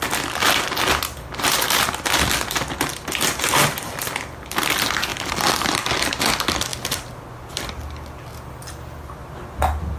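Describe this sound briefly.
Almond Pepero packaging being opened by hand.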